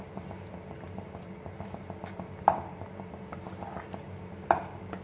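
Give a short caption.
A wooden spatula stirring thick kadhi with pakoras in a dark frying pan: scattered knocks and clicks against the pan.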